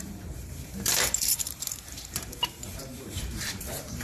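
Keys and a plastic key fob knocking and jangling against a door intercom's key reader, with one short clatter about a second in and a few light clicks after.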